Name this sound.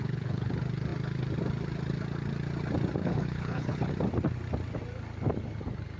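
motorcycle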